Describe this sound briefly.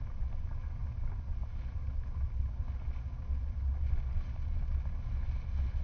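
Steady low wind rumble on the microphone of a camera riding on a moving bicycle.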